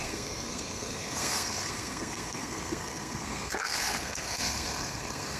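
Shallow river water running steadily, with a splash about two-thirds of the way in and a smaller sharp one just after, as a sea trout held in the water for release stirs in it.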